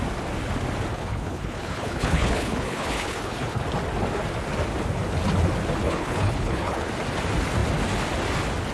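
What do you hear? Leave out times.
Ocean waves splashing on a shore: a continuous rush of surf.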